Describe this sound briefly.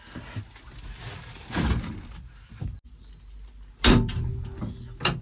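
Cab door and side window of a JCB 3DX Plus backhoe loader being pulled shut and latched: a string of loud slams and metal clunks.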